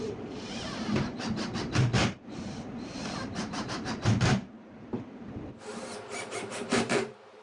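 Cordless drill driving a screw into a plywood block in three stop-start bursts, the screw grinding and creaking through the wood; it goes quieter near the end.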